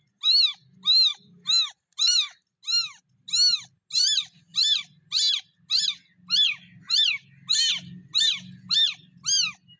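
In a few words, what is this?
kitten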